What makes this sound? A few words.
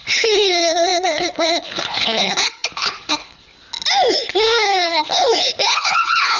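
child laughter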